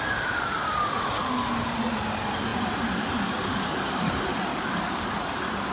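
A faint emergency-vehicle siren wailing, its pitch slowly falling and fading out within the first couple of seconds. Steady outdoor traffic noise runs underneath.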